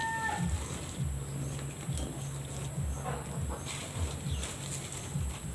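A short held animal call at the very start, then quiet with a low steady hum and faint rustling of dry leaves and debris being handled.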